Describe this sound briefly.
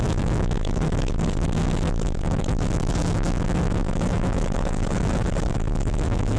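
Porsche 968's engine running under load in a club sprint race, very loud and continuous with a steady drone.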